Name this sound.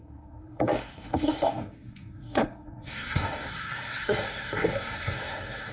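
water tap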